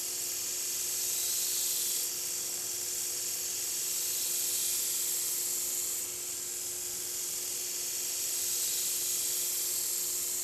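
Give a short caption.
Belt grinder running with a steady hum, while a Japanese nakiri kitchen knife's steel blade is ground against the abrasive belt in repeated passes.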